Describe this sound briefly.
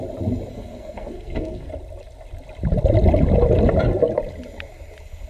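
Bubbles from a scuba diver's regulator exhaust, heard underwater.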